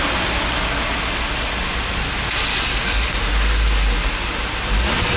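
Car engine running in the street below under a steady hiss, with one sharp click about halfway through. The engine's low rumble grows stronger near the end as the car moves off.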